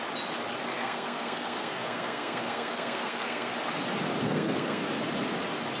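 Steady hiss of monsoon rain falling, with a low rumble of thunder swelling about four seconds in.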